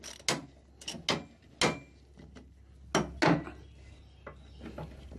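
Irregular sharp metallic clicks and knocks from a ratchet screwdriver and hands working the bolts on a steel mower deck, as the bolts are tightened back down. The loudest knocks come about one and a half seconds in and about three seconds in, with lighter ticks near the end.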